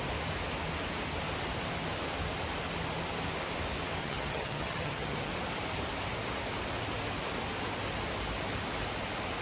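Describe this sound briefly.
Water pouring steadily over a low dam's spillway, a continuous rushing of falling water.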